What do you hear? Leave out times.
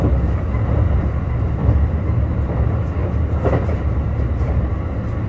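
Kintetsu Urban Liner Plus limited-express train running at speed, heard from inside the car: a steady low rumble with scattered knocks from the wheels and track.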